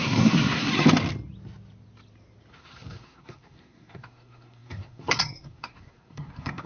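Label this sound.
cordless drill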